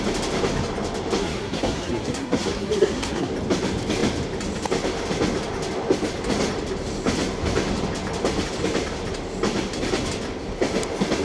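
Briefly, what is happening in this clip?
Passenger train wheels knocking over the rail joints as the train runs, heard from inside the carriage: a steady rumble broken by a continual run of sharp clickety-clack knocks.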